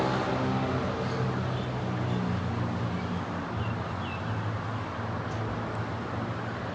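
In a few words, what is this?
traffic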